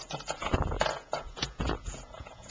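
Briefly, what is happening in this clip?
Irregular tapping and clicking of small plastic toy figures and props being handled and set down on a hard surface.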